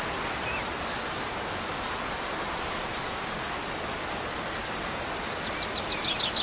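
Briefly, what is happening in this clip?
Steady rushing outdoor noise of wind and distant traffic.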